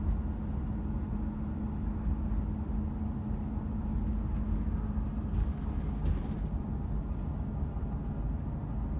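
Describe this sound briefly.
Interior of a MAN A23 articulated city bus on the move: a steady engine and drivetrain drone with road rumble, and now and then a short rattle from the cabin fittings.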